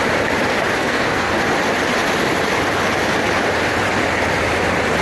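Steady rush of a shallow river running over riffles and around a jam of fallen logs.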